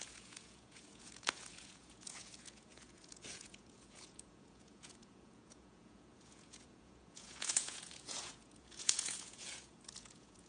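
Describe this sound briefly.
Thick white slime squeezed, stretched and torn apart by hand, giving off soft crackling, crinkling sounds in scattered short bursts.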